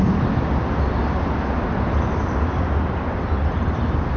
Puente del Alamillo, Sevilla, Spain - Under the Alamillo Bridge, Seville Spain
Recording made under the Alamillo Bridge. You can here birds singing, fish jumping, and traffic overhead
Recorder - Zoom H4N. Microphones - pair of Uši Pro by LOM